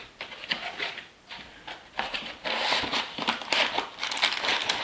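Hands handling cardboard packaging and plastic wrap: crinkling and rustling with a few light knocks. The handling gets busier about halfway through.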